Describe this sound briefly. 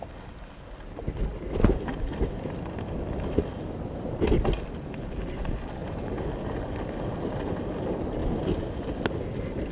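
Mountain bike riding fast down a dirt singletrack: tyres rolling over dirt and leaf litter with a steady rush of wind on the microphone.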